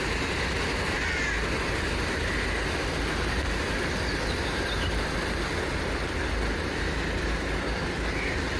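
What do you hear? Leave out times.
Steady low outdoor rumble, like wind on the microphone.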